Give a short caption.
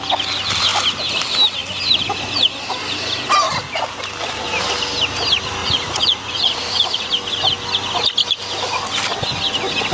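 Many parrot-beak chicks about a month old peeping without pause, a dense stream of short, high, falling cheeps, with lower hen clucks now and then.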